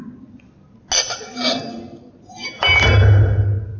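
A drinking glass clinking against a hard surface as it is handled and set down on a table, with sharp clinks about a second in and near three seconds in. The last clink is the loudest and comes with a dull low knock picked up by the nearby microphone.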